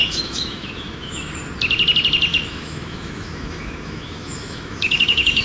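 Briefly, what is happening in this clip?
Songbirds singing.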